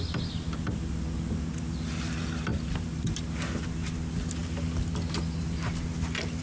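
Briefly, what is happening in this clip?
Bass boat's electric trolling motor running with a steady low hum.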